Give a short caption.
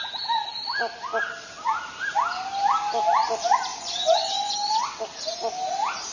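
Tropical forest chorus: many birds giving short rising whistled calls and high chirps over a steady, fast-pulsing trill.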